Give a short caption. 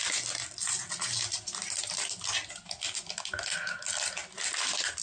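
A Disney Lorcana booster pack's crinkly foil wrapper being picked at and torn open by hand, crackling irregularly throughout. The pack is stubborn and hard to open.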